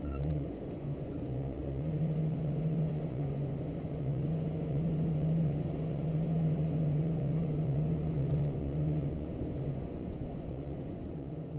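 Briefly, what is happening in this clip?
Jeep TJ engine running steadily as the Jeep drives along a dirt trail, its pitch wavering a little as the throttle changes, over a steady rush of road noise.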